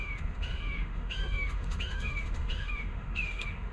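A bird calling over and over in short, falling squawks, about two a second.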